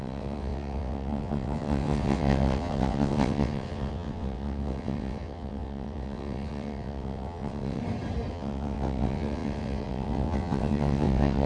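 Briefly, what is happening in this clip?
Freight train of covered hopper cars rolling past close by.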